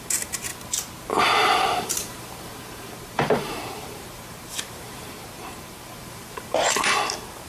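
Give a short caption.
Blue painter's tape being pulled off the roll and cut with a knife: scattered clicks and short rasping pulls.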